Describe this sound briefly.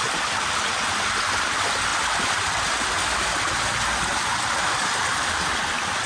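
Water flowing along a levada irrigation channel: a steady, even rush of running water.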